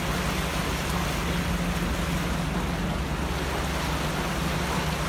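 Steady rush of floodwater churning across the road and around a vehicle wading through it, with a low engine hum underneath.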